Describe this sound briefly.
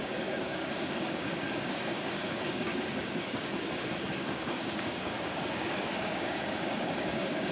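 Freight cars of a long mixed freight train rolling past: the steady noise of steel wheels on the rails.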